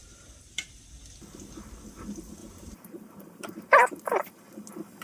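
Panko-crumbed chicken nuggets frying in shallow oil in a frying pan with a light, steady crackle, and a single click of metal tongs about half a second in. About three and a half seconds in come two short, loud voice-like sounds, the loudest thing here.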